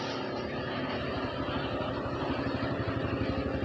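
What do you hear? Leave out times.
Outboard motor of a small passenger speedboat running at speed with a fast, steady throb.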